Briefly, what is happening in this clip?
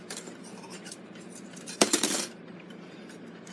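Small metallic clicks and scrapes of steel tweezers against brass clock-movement plates, pillars and a wire spring as the strike control lever's spring is unhooked.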